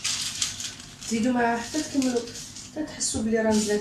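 A woman's voice speaking in short stretches, with a brief hissing noise about a second long near the start.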